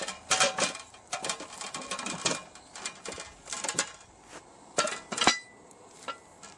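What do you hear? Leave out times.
Stainless steel parts of a honey press clinking and clanking as the pressing plate and screw are fitted into its perforated basket.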